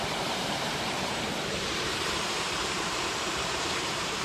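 Waterfall splashing: a steady, even rush of falling water.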